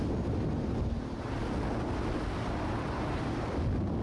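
Wind buffeting the microphone on a moving jet ski, with choppy water rushing past and the jet ski's engine running underneath as a steady rumble.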